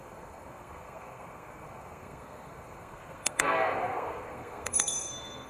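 Air horn of an approaching Norfolk Southern freight train sounding one blast about halfway through, starting suddenly and fading over about a second, over steady low background noise. A few sharp clicks with a thin high ring follow about a second later.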